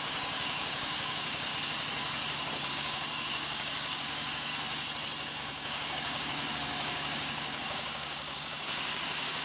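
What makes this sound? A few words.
band saw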